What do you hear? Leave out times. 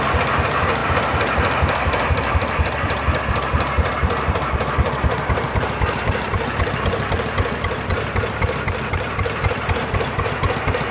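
Arrow natural-gas engine running steadily while driving a pumpjack, a chugging run with evenly spaced firing pulses.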